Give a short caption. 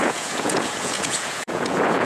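A person talking, with wind noise on the microphone.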